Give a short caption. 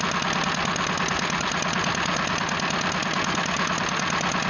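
Vintage stationary engines running, one after another. First a hit-and-miss engine driving a water pump.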